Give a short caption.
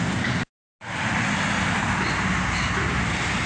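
Steady roadside traffic noise from a busy multi-lane road, with cars, pickups and motorbikes passing.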